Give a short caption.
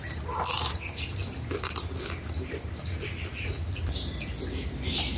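Mostly quiet.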